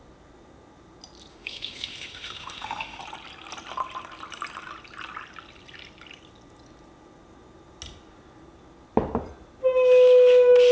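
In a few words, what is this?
pouring water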